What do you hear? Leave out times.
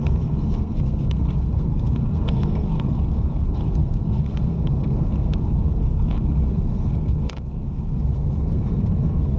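Inside the cabin of an Airbus A330 at the window over the wing during the take-off roll: the Rolls-Royce Trent 700 engines and the wheels on the runway make a loud, steady low rumble.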